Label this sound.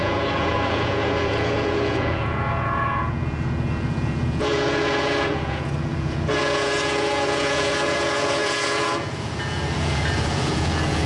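train horn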